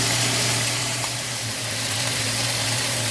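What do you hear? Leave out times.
Fish curry sizzling in a pan on the stove, the hiss swelling and fading in several stretches over a steady low hum.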